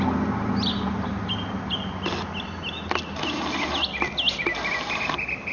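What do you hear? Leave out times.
Northern mockingbird singing: a run of chirps and whistled notes, short phrases repeated several times before it switches to the next. A low hum of road traffic sits underneath and fades away.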